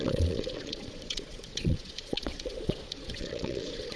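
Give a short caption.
Muffled underwater sound picked up by a camera held beneath the surface: low sloshing and rushing of water that swells and fades in irregular surges, with faint scattered clicks.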